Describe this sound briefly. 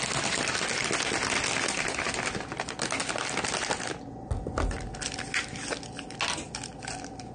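Plastic being handled.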